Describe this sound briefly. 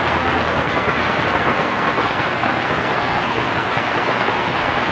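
Steady hiss and static from an AM radio receiver tuned to a weak, distant station on 1490 kHz.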